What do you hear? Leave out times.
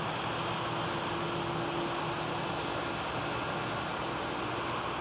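Boeing 787 Dreamliner's jet engines running steadily, a rushing roar with a few steady whining tones.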